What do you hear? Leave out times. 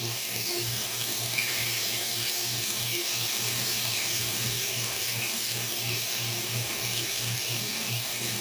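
Seasoned beef neck bones sizzling steadily as they sear in a hot frying pan, with a low steady hum underneath.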